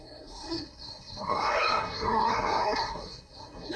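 An animal's high, wavering call in the background, two arching calls back to back around the middle, over a faint high chirping that repeats about four times a second.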